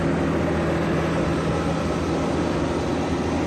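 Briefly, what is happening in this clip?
Diesel engine of a CAT PM-102K cold milling machine running steadily, with a constant droning tone.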